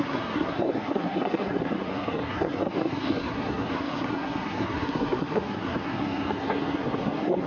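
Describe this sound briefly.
Large Caterpillar tracked excavator's diesel engine and hydraulics running steadily while it digs, with scattered knocks and clanks from the bucket working in the mud.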